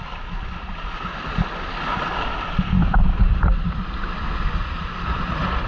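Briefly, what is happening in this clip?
Sea water sloshing and splashing around kayaks as they are paddled, with wind buffeting the microphone and a few sharp knocks.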